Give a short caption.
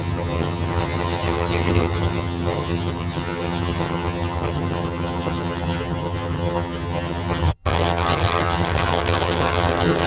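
Water rushing and gurgling along the hull of a Snipe sailing dinghy under sail, with a low rumble of wind on the microphone.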